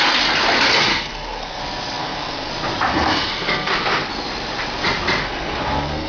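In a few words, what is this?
subway train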